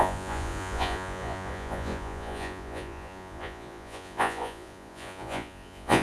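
Scattered clicks and knocks as pumpkin pieces and a knife are handled in a metal bowl on the table, with a louder double knock near the end.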